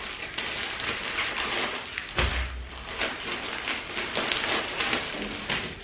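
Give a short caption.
Clear plastic bag wrapped around a bundle of baby vests crinkling in the hands as it is handled and opened.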